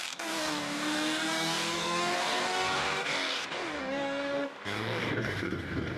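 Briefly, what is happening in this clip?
V8 car exhaust being revved and accelerated, the pitch rising and falling through repeated revs.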